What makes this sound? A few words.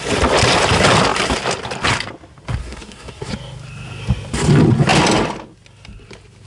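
handling noise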